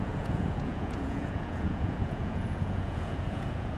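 Steady city road traffic noise: a low, even rumble of cars running past.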